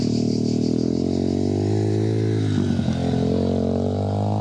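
Enduro dirt-bike engines running at a steady, even note, with another dirt bike riding up the gravel track and passing close by about three to four seconds in.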